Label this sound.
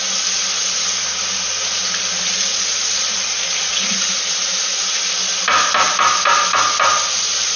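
water tap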